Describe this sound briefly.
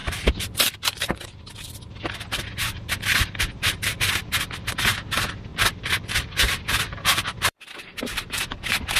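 A Depron foam sheet is rubbed and pressed by hand over an aluminium tube to bend it: a rapid run of short rubbing and scraping noises.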